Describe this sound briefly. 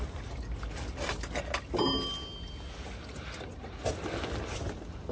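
Old gear oil trickling and dripping from the Mercedes Sprinter 313 manual gearbox's drain hole into a drain pan, an irregular patter over a steady low hum.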